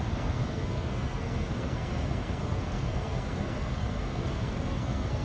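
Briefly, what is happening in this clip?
Steady flight-deck noise of an Airbus A320 in flight on approach to landing: a constant low rumble with hiss over it.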